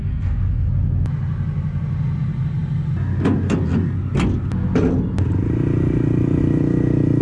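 Duramax diesel pickup engine running with a steady low rumble, growing slightly louder and fuller over the last couple of seconds. A few short, sharp sounds come around the middle.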